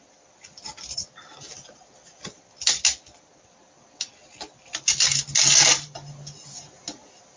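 Cardstock and crafting tools handled on a glass craft mat: light taps and rustles, a sharp clink about two and a half seconds in, and a longer scraping rustle about four and a half to five and a half seconds in.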